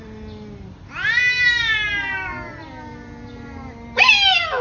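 Cats yowling at each other in a face-off. A long, drawn-out yowl starts about a second in and slowly sinks in pitch over a low, steady moan. Near the end comes a louder, sharper yowl that drops steeply.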